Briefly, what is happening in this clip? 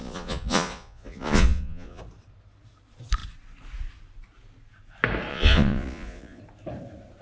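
Handling noises of getting a dog ready to go out: a string of knocks, thumps and rustling from the harness, leash and a hallway door.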